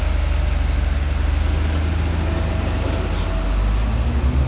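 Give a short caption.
Diesel engine of a heavy tandem-axle dump truck labouring up a steep dirt slope.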